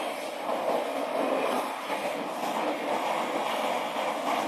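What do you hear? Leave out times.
High-pressure car-wash lance spraying water onto a car's body and wheels to rinse off foam.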